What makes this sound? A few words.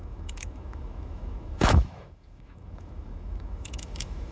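revolver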